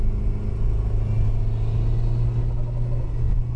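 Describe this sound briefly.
In-cabin sound of a VAZ 2108 with a swapped-in turbocharged Audi 2.0-litre engine. The engine drones steadily while cruising, over road and tyre noise.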